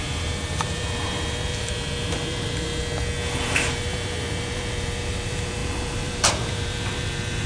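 Low steady electrical hum in a quiet room, with a steady higher tone over it that cuts off about six seconds in. A few faint clicks, the sharpest one as the tone stops.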